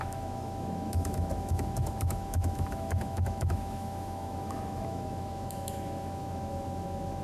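Computer keyboard keys being typed: about ten quick keystrokes entering a password, then one more click about five and a half seconds in. A faint steady hum runs underneath.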